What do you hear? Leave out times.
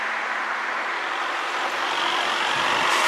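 A car driving past.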